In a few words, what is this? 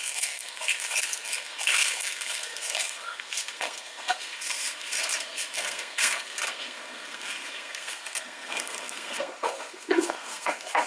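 chicken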